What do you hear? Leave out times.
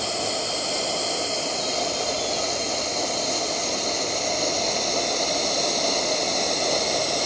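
Coleman 238B pressure lantern burning, its pressurized burner and mantle giving a steady, even hiss.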